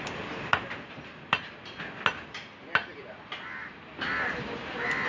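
A heavy meat cleaver chopping beef on a wooden tree-stump block: five sharp chops, about one every 0.7 s, then a pause.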